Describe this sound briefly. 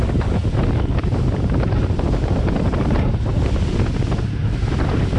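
Motorboat running at speed, its engine droning low and steady under heavy wind buffeting on the microphone and water rushing and splashing past the hull.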